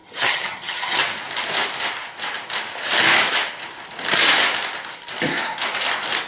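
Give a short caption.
Clear plastic bagging film crinkling and rustling as it is folded into pleats and pressed onto tacky tape, with light taps and knocks in between.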